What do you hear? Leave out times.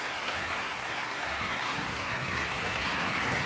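Concert-hall audience applauding steadily.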